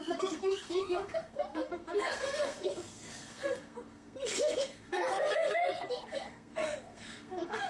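Two girls laughing and giggling in bursts with their mouths stuffed with mini marshmallows, the laughter loudest about five and a half seconds in.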